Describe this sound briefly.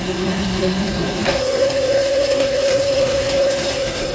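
Stepper motors of a CNC hot-wire foam cutter whining steadily as they drive the X and Y axes to move the wire through foam.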